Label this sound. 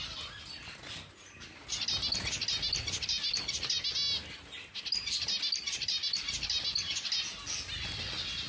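zebra finch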